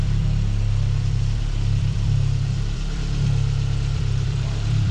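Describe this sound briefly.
1982 Volkswagen Rabbit Caddy pickup engine running steadily at idle shortly after a cold start.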